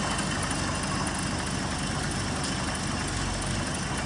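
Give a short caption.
Cadillac Series 452's 45-degree V16 engine running steadily, likely at idle.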